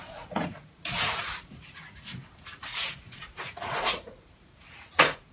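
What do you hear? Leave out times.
Oil paint being worked over unstretched canvas in irregular rubbing strokes, a dozen or so of them.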